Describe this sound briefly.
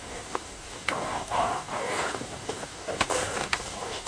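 Close-miked chewing of a mouthful of food: soft, wet mouth clicks and smacks, scattered and irregular.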